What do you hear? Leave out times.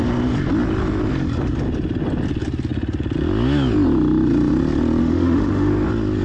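GasGas EX 250F single-cylinder four-stroke dirt bike engine under hard riding, its pitch rising and falling constantly with the throttle. Late on, a quick sharp rev rises and drops.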